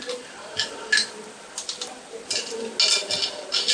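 Scattered light clicks and taps of chocolate flips and fingertips against china plates as the flips are picked off a saucer and set onto a dessert, about six of them, the loudest about three seconds in.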